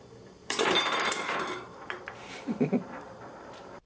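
A homemade Gauss rifle of steel balls and magnets on a ruler firing: a sudden loud crack about two-thirds of a second in as the released ball snaps onto the first magnet and the chain of collisions kicks balls down the line, then steel balls clattering and rolling, with scattered clicks dying away over the next two seconds.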